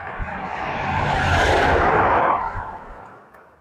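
A vehicle passing close by: road noise swells to a peak about two seconds in, then fades away.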